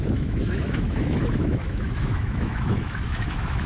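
Wind buffeting the microphone, a steady low rumble, over the wash of choppy sea water.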